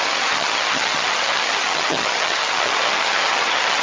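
Steady, even rushing of forest ambience, with a faint footfall on the rocky trail about two seconds in; the rushing drops a little just before the end.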